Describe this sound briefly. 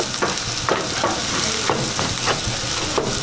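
Minced meat frying with a steady sizzle while a wooden spoon stirs it, scraping and knocking against the pan in irregular sharp clicks.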